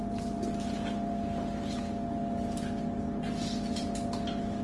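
A quiet steady hum with a few faint clicks.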